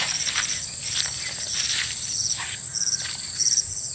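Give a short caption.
Insects chirring in the garden.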